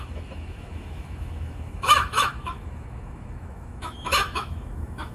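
Chickens clucking in short bursts, one cluster about two seconds in and another about four seconds in, over a faint steady low hum.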